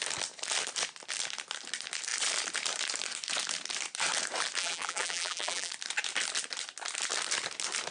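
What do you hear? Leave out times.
Foil blind bag crinkling and crackling continuously as hands crumple and pull at it to open it, with a rapid run of fine crackles throughout.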